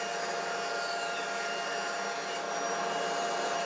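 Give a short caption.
Table saw and its overhead dust collector running: a steady whir with a constant hum.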